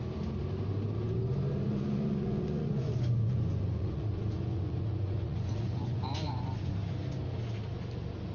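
Engine of a 2019 New Flyer XD40 diesel city bus heard from inside the cabin while the bus is under way. The engine drone rises in pitch over the first few seconds, drops back about three seconds in, and then holds steady.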